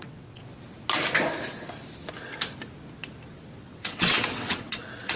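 Sharp metallic clacks from an IBM Selectric II typewriter's mechanism. A single clatter comes about a second in, then a few scattered clicks, then a quick run of clacks in the last second and a half.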